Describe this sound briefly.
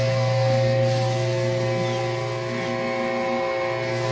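A 2000 PSI electric pressure washer runs with a steady hum, feeding a Mi-T-M rotating-nozzle surface cleaner that sprays over concrete with a hiss.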